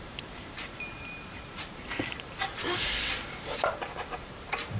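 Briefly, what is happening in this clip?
Sparse small clicks and taps of metal tweezers against a thermal fuse's wire leads and the dehydrator's metal heater bracket as the fuse is positioned by hand.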